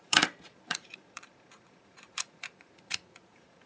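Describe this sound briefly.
Sharp metallic clicks and taps as a BNC male connector is pushed onto a handheld radio's BNC jack and its bayonet sleeve twisted to lock.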